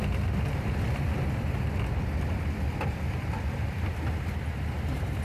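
Volkswagen Kombi van driving, heard from inside the cabin: a steady low rumble of engine and road noise.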